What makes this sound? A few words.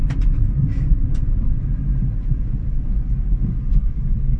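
electric car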